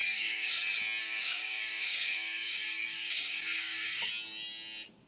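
Handheld electric shaver running against the chin: a steady motor hum with a buzzing rasp that swells every half second or so as it is drawn over the stubble. It stops abruptly near the end.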